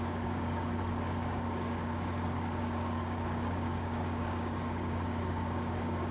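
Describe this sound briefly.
MARC diesel passenger locomotive idling while standing at the platform.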